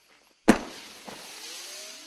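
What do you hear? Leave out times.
Firework bouquet tube with zingers firing.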